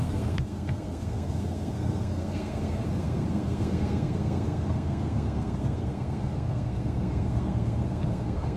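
1984 Chevy K20 pickup's carbureted engine running steadily under way, with road noise, heard from inside the cab.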